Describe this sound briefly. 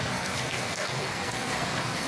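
Steady rain falling on a paved courtyard and potted plants, an even hiss with a few sharp ticks scattered through it.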